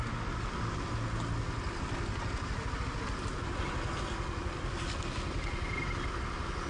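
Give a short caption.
Motorcycle running along at a steady speed, heard from the rider's seat, with a heavy low rumble.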